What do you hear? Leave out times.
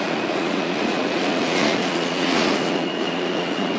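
R160A-1 subway train pulling into the station: a loud, steady rumble of wheels on rail with repeated clacks as the wheels cross rail joints.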